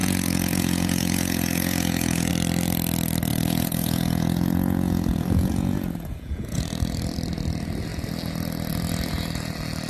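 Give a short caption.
OS FS-120 four-stroke glow engine on a model airplane running at low taxi throttle as the plane rolls across the grass.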